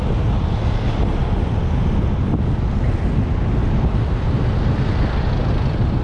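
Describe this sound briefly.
Motorcycle riding at road speed, with wind rushing over the microphone and steady road noise.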